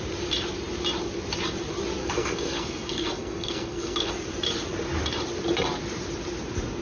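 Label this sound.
wok stir-frying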